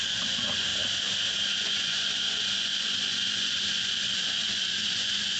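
Steady chorus of insects: a continuous high-pitched drone that does not change.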